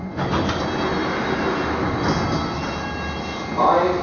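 Interior of a London Underground S7 stock carriage at a station stop: the train's equipment gives a steady low hum, with a few clicks about half a second in. The passenger doors slide open near the end.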